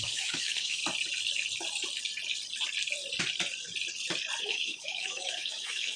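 Chicken pieces deep-frying in hot oil in a large wok: a steady sizzle with scattered pops and crackles.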